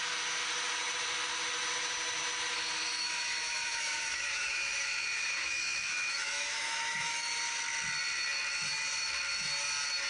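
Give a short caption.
Angle grinder with a cutting disc cutting steel angle bar.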